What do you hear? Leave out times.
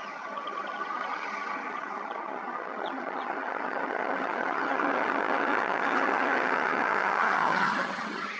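Road traffic passing close by: a car.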